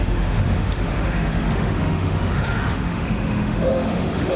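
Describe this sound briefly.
Steady background noise of motor vehicles running.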